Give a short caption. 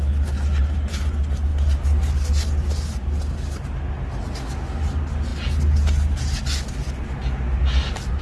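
Light clicks and taps of tweezers and small plastic drone parts being handled while wires are fitted into a DJI Mini 2's arm, over a steady low hum.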